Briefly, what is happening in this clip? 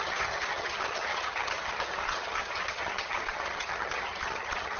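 Audience applauding.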